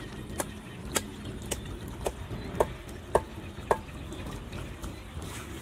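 Sharp, evenly spaced knocks or taps, a little under two a second, loudest a little past the middle and fading away near the end.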